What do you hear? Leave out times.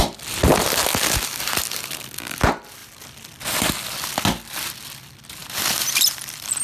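Clear plastic packaging being crinkled and torn open by hand: irregular rustling with many sharp crackles and snaps.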